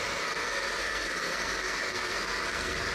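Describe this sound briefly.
Electric hand mixer running steadily, its beaters whisking batter in a stainless steel bowl.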